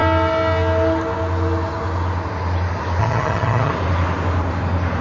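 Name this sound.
train horn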